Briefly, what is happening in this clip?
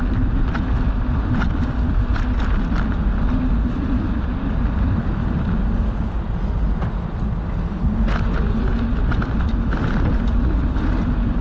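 Bicycle riding noise: tyres rolling on asphalt and wind on the microphone make a steady rumble.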